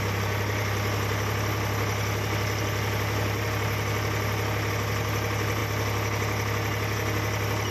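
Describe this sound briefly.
Diesel tractor engine running steadily as the tractor drives along, heard close from the driver's seat.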